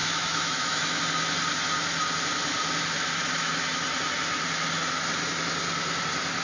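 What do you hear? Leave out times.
Horizontal band sawmill, with a 15 kW main motor, running its band blade steadily through a dry oak log: a continuous loud hiss of blade and motor with a steady high tone.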